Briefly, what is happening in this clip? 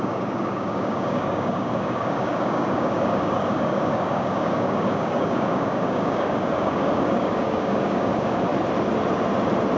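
Class 43 HST power car's MTU 16V4000 diesel engine running with a steady whine.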